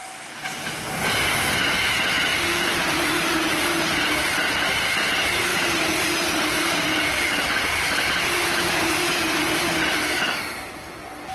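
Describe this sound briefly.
Electric trains rushing past a level crossing at high speed on rain-wet track.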